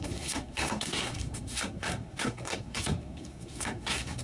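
A deck of tarot cards being shuffled: a quiet run of quick, light, irregular clicks.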